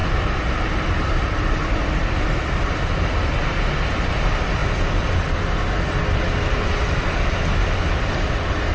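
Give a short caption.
Steady low rumble of the 366 m container ship COSCO England passing close by, from its engine and propeller wash.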